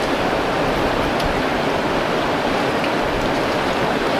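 Steady rushing of mountain stream water.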